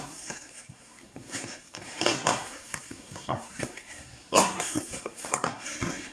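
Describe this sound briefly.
Hands kneading and pressing pastry dough together in a plastic mixing bowl: irregular squishing and rubbing with small knocks against the bowl.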